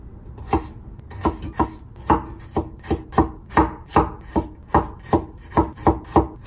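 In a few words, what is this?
knife chopping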